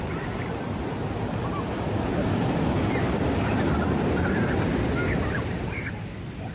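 Ocean surf breaking on a sandy beach: a steady wash of waves that swells about halfway through and eases off near the end.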